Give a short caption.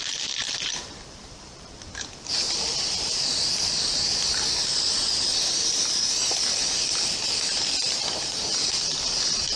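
Aerosol can of black spray paint hissing as it coats PEX tubing in a solar collector box.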